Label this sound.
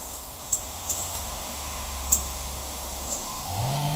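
nuthatch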